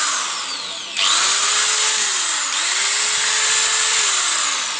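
Electric angle grinder test-run in short bursts after a carbon brush repair: its motor whines at full speed, is let off and winds down, and is switched on again twice. After the last run, about four seconds in, it is switched off and coasts down.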